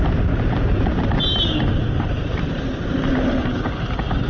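Wind buffeting the microphone and low engine and road rumble while riding a Yamaha R15 V3 motorcycle through traffic, with a brief high-pitched tone about one and a half seconds in.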